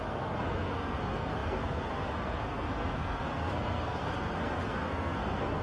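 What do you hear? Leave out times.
Steady highway traffic noise from the interchange.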